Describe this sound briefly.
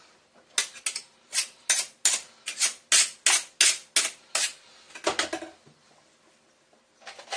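Kitchen utensils clinking and clattering while a kitchen knife is fetched.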